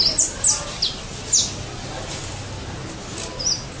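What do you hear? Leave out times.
Saffron finch (canário-da-terra) singing: two phrases of quick, sharp notes, each falling in pitch.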